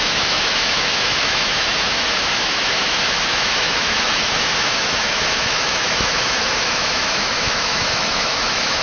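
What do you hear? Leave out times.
Crabtree Falls' cascades on Crabtree Creek rushing over rock, in high flow after heavy rain: a steady, loud roar of falling water.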